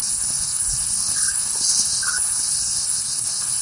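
Steady, high-pitched chorus of insects in the wetland, with two faint short chirps about a second and a half and two and a quarter seconds in.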